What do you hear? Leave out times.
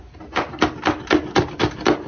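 Kitchen knife chopping red chilies on a plastic cutting board.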